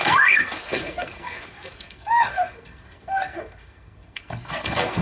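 Thin sheet ice cracking and breaking, with water splashing, as rubber boots step through it, at the start and again near the end. Short cries from a girl in between.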